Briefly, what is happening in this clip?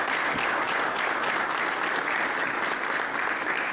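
Audience applauding.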